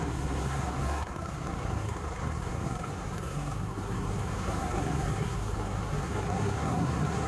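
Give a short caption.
A vehicle engine idling steadily with a low, even rumble.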